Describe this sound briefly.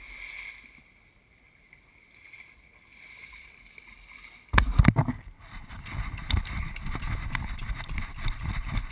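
Wind buffeting a moving action camera and muddy water splashing.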